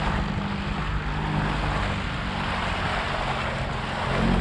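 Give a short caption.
Small boat's outboard motor running steadily under way, with a constant hiss of wind and rushing water over it.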